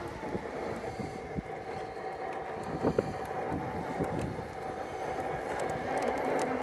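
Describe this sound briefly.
Axial SCX6 1/6-scale RC rock crawler climbing rock.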